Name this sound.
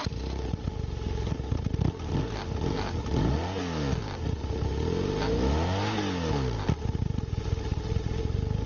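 motorcycle engine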